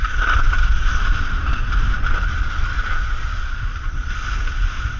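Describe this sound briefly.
Wind buffeting an action camera's microphone during a ski descent, a steady low rumble with a thin steady whistle over it. Skis hiss and scrape on the snow.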